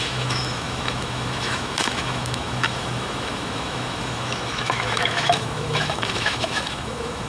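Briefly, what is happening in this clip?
Small campfire of damp twigs catching.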